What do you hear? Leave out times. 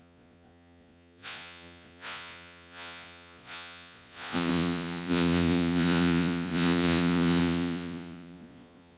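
A drill team's rifles and boots striking a hardwood gym floor in unison, echoing in the hall.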